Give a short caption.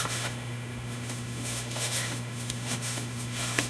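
Cloth rag rubbing wet paint off a ceramic bisque piece, with scattered light clicks and knocks as the ceramic is handled and shifted on the table, over a steady low hum.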